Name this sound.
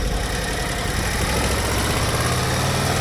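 motorcycle engine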